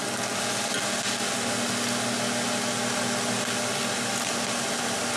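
Chopped spinach sizzling softly in a cast iron skillet over a steady low hum. A sharp clink of the metal spoon on the pan opens it, and a few light clicks follow.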